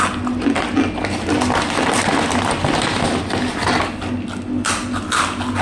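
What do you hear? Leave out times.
Takis rolled tortilla chips being chewed: an irregular run of crisp crunches, with a faint steady hum underneath.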